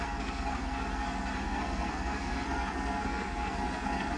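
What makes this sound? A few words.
diesel locomotive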